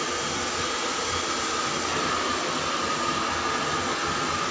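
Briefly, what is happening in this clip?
Handheld hair dryer running steadily while blow-drying hair: a constant rush of air with a steady whine.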